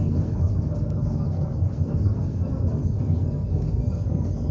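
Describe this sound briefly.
Steady low rumble inside the passenger car of an ER9M electric multiple unit.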